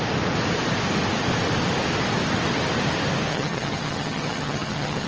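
Steady rush of a large waterfall pouring over rock, an even wash of water noise with no let-up.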